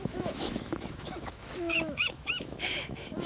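A toddler's short high-pitched vocal sounds: three quick calls in a row a little past the middle, with fainter little sounds before them.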